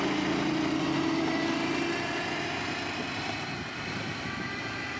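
Husky motorized track sled's Honda engine running under throttle as the sled pulls away, its steady engine note slowly fading as it moves off.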